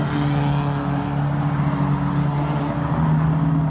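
Several banger racing cars running around the track and passing close by, their engines giving a loud, steady drone.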